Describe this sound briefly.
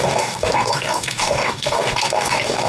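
Thin stream of tap water running into a bathroom sink, splashing unevenly as a cat pushes its face and paw into the flow.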